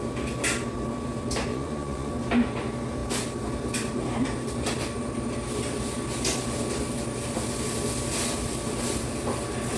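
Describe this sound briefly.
Steady low machine hum of laundromat appliances, with scattered light clicks and knocks as dried clothes are pulled out of a stacked dryer's metal drum.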